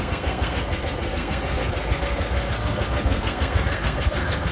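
Steady low outdoor rumble with a faint regular ticking; near the end a bird gives a run of short chirps, about two a second.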